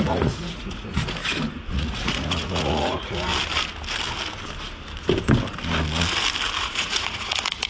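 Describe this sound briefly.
Clear plastic bag crinkling and rustling against cardboard as a wrapped part is handled and pulled out of a box, with short crackles throughout.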